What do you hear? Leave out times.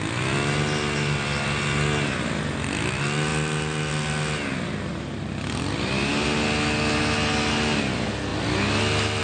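Gas string trimmer's small two-stroke engine running at high revs while trimming grass.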